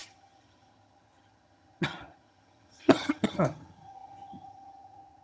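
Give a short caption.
MIG welder tack-welding a shortened steering column in place.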